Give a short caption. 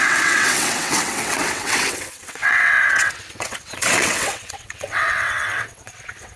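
A crow cawing.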